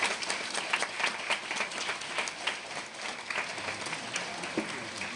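Audience applauding, many hands clapping in a dense, steady patter that starts at once and keeps up throughout.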